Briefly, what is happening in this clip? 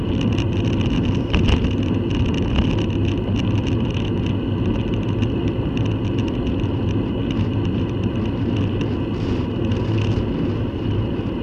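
Steady wind rush and road noise on the microphone of a bicycle-mounted camera riding up a road.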